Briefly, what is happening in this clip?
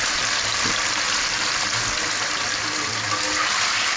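Paneer cubes dropped into hot refined oil in a kadai.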